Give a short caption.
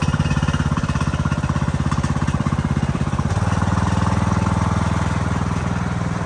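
Yard-Man riding lawn tractor's engine running with a steady, fast pulsing note.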